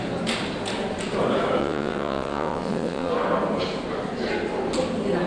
hannover, museum august kestner, museum night
atmosphere at the august kestner museum at the open public museum night 2010 - a walk thru the floors
soundmap d - social ambiences and topographic field recordings
Hanover, Germany